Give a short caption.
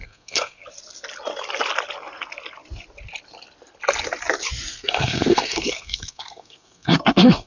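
A wet mesh shrimp trap being hauled up and shaken out, with water sloshing and trickling off the netting as it rustles.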